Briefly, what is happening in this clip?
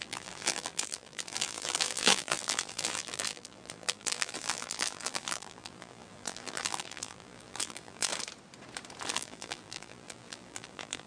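Clear plastic bags around model-kit sprue runners crinkling as they are handled, in three spells of crackling with quieter pauses between.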